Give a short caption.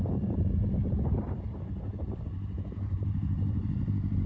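Hillman Imp race car's rear-mounted four-cylinder engine running at a steady idle through its side-exit exhaust.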